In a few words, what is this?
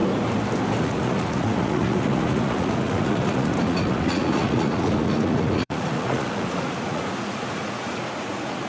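subway train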